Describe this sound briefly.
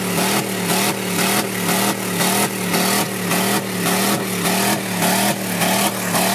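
Chevrolet 350 small-block V8 in a pickup held flat out against its rev limiter.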